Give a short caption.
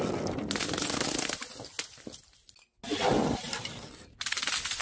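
Liquid-filled balloons and containers dropped from a height, bursting and smashing on paving stones.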